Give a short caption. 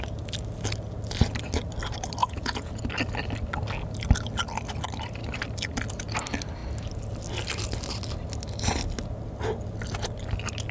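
Close-miked biting and chewing of spicy sous-vide whole chicken, the meat pulled off a drumstick held in tongs: a dense, irregular run of mouth clicks and smacks with no talking.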